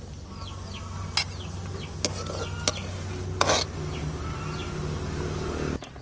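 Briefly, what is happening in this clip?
Metal ladle clinking and scraping against a metal pot and bowl as boiled fish is lifted out of the broth, with scattered sharp clinks.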